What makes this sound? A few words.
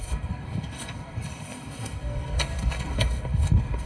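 screwdriver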